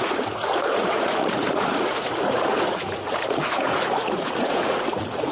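Water splashing and churning in a steady, grainy rush.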